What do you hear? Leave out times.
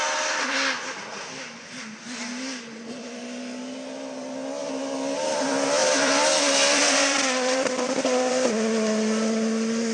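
Škoda Fabia rally cars running hard on a special stage, engines held high in the revs and rising and falling with gear changes and lifts. The sound jumps abruptly a few times where separate passes are cut together.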